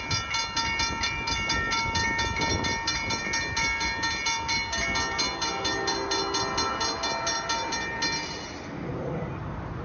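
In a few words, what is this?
train horn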